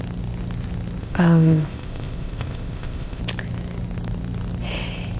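Steady low electrical mains hum in the recording, with a short voiced 'mm' from a person about one and a half seconds in.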